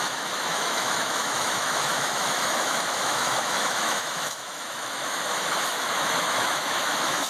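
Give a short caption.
Small woodland waterfall on a creek.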